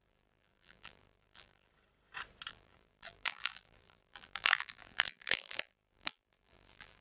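Foil lid being peeled off a plastic pudding cup: a run of crisp crinkles and crackles, sparse at first and densest about four and a half to six and a half seconds in, stopping as the lid comes free.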